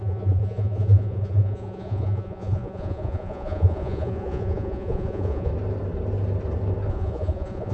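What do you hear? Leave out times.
Sigma Silver 120 spiral dough mixer starting up and running empty at low speed, its bowl and spiral-hook motors giving a strong, steady low hum with a busier mechanical running sound above it.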